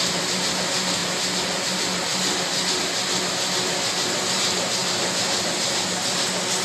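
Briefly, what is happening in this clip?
HRB flexo printer slotter die cutter for corrugated carton boxes running.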